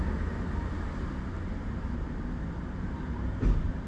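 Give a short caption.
Street traffic at an intersection.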